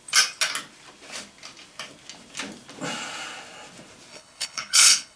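Brass miner's safety lamp being wiped over with a cloth and handled: soft rubbing and a run of small metallic clicks and knocks, with one sharper knock about five seconds in, the loudest.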